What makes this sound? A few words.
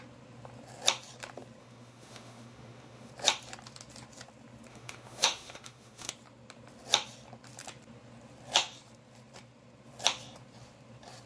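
kitchen knife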